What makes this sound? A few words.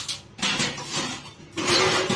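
pots and pans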